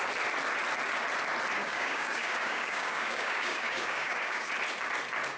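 Audience applauding, a steady dense clapping that stops suddenly near the end.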